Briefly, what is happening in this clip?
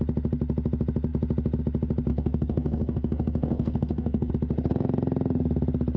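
KTM 125 Duke's single-cylinder four-stroke engine idling steadily with a rapid, even pulse.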